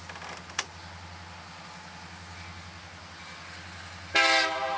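A steady low engine drone, then near the end a diesel locomotive's air horn sounds a sudden loud blast, a multi-note chord lasting about a second.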